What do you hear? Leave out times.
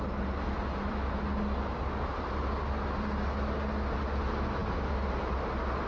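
Steady low rumble and hiss of outdoor background noise, with a faint hum that comes and goes.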